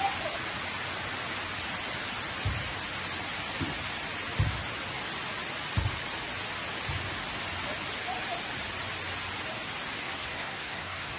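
Pouring rain falling steadily, a dense even hiss. Over it come several short, dull thumps between about two and a half and seven and a half seconds in as the volleyball is hit or lands on the sand.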